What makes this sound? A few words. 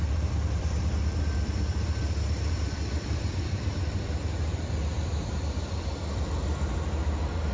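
diesel locomotive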